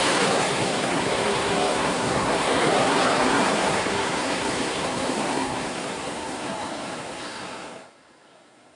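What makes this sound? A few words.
ocean waves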